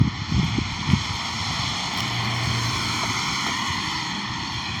Sound effects > Vehicles
car passing 20
car, drive, vehicle